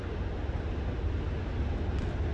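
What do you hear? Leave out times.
Steady low rumble of wind on the microphone, with a constant even hiss above it.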